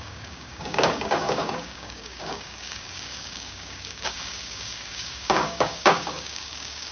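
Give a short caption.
Seafood pajeon frying in oil in a nonstick pan on a gas burner, a steady sizzle. About five short, louder knocks and scrapes come as the pan is shaken and worked on the burner.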